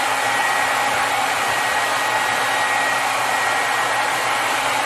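Handheld hair dryer running steadily on its warm setting, blowing hot air into a large balloon: an even rushing hiss with a faint high whine.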